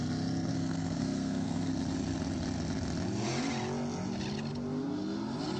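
Two drag-racing cars' engines held at high revs on the starting line, then launching and accelerating hard down the strip, their pitch climbing and dropping again and again through the gears.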